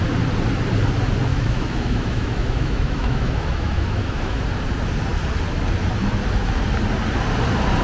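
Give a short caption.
City street traffic on a wet road.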